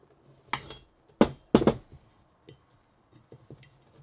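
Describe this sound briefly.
Screwdriver scraping and clinking inside a bronze marine raw water pump housing on a wooden bench: a string of sharp metal clinks and knocks with quieter scratching between.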